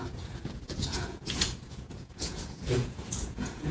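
Scattered short breathy sounds and cloth rustling as a coat is handled, with a couple of brief voiced sounds about three seconds in.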